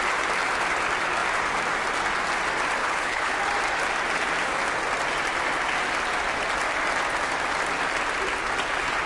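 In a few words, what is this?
applause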